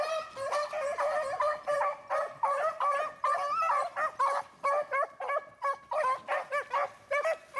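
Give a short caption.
A pack of beagles baying while running a rabbit's track. Long drawn-out bays come first.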